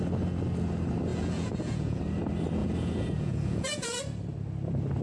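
Steady drone of a TVS NTorq 125 scooter's single-cylinder engine cruising at about 46 km/h, mixed with wind and road noise. About four seconds in, a vehicle horn gives one short, wavering blast.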